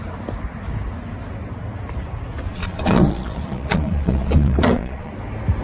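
Low rumble of wind and handling noise on a handheld microphone, with three sharp clicks or knocks about three, four and five seconds in, the first the loudest.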